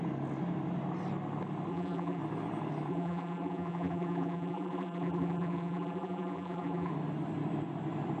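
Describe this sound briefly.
Tugboat's diesel engine running steadily under load while towing a barge, heard close up from on board as a constant low hum.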